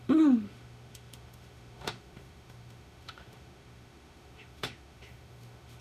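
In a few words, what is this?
pliers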